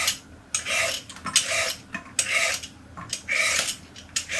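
A vegetable peeler scraping along a carrot, in short repeated strokes about two a second as the peel comes off in strips.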